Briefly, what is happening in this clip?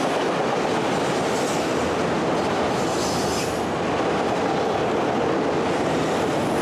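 Norfolk Southern manifest freight cars rolling past on curved track: a steady rumble and clatter of steel wheels on rail, with short high-pitched wheel squeals now and then.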